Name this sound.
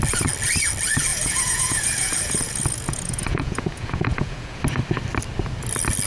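fishing reel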